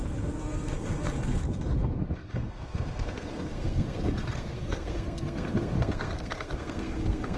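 Wind buffeting the microphone while an e-bike rides up a rough path under throttle, with a faint steady whine from its 250 W rear hub motor under the rumble.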